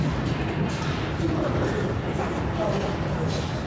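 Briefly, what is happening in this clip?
Busy gym room sound: indistinct background voices with scattered clanks and knocks of weights and machines.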